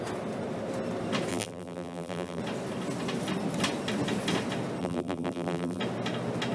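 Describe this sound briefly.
Cabin sound of a Scania K270 diesel city bus under way: engine and drivetrain drone with a steady whine that creeps up in pitch, over constant rattling and clicking from the bus body and fittings.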